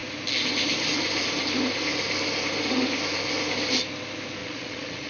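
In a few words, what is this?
belt grinder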